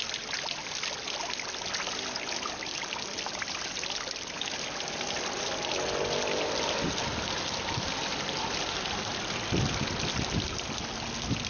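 Water from a tiered street fountain splashing steadily as it spills from the upper bowl into the basin. Near the end, two brief low rumbles stand out over the water.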